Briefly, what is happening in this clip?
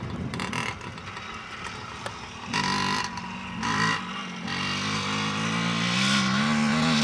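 Dirt bike engine revving, its pitch rising and falling with the throttle.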